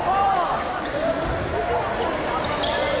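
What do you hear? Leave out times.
Basketball game in a large gym: a ball bouncing repeatedly on the court amid the voices of players and spectators, echoing in the hall, with a few short high squeaks.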